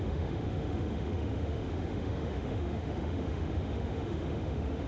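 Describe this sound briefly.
Steady low rumble of jet engines and rushing air heard from inside a KC-135 tanker in flight.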